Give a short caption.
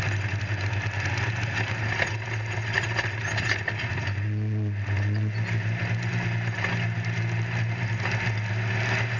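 Off-road race vehicle's engine running hard under way, heard from inside the open roll-cage cab together with rattling and terrain noise.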